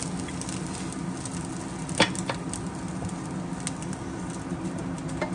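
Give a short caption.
Fried rice sizzling steadily in a nonstick frying pan, with a few sharp taps and scrapes of the wooden spatula as it is stirred.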